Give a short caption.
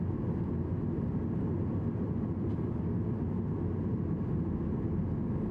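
Cabin sound of a Boeing 737-800's CFM56 engines running steadily at low taxi power, a constant low rumble and hum as the airliner taxis on the runway before takeoff.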